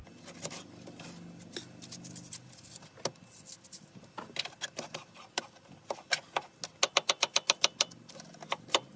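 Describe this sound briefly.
Kitchen knife chopping through watermelon onto a cutting board, with irregular taps and knocks.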